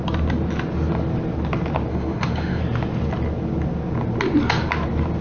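Light clicks and taps of plastic as fingers work a small part into the back of a TI-83 Plus graphing calculator's case, with one louder click about four seconds in.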